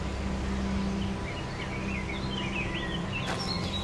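Small birds chirping, a run of short quick up-and-down notes starting about one and a half seconds in, over a steady low hum.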